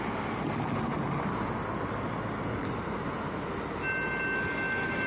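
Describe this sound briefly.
Road traffic passing over a railroad grade crossing.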